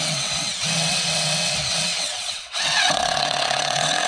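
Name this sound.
cordless drill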